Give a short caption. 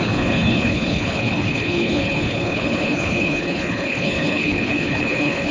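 Cast stretch film extrusion line running.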